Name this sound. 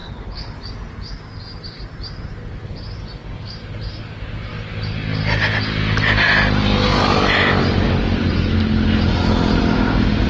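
vehicle engine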